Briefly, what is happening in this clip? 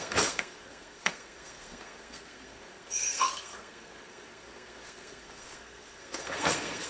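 Kitchen handling sounds: knocks and clinks of dishes and a cupboard, with short rushing bursts of tap water.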